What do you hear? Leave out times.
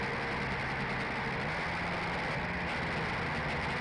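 A quadcopter's electric motors and propellers whirring loudly right beside its onboard camera, the pitch wavering as the throttle shifts.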